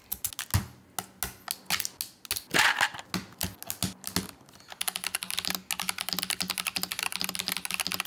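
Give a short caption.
A few scattered plastic clicks of keycaps and switches being handled.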